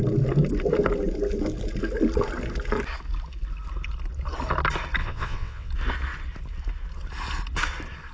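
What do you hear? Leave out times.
Water splashing and sloshing around a small fishing boat at sea, in irregular bursts over a steady low rumble.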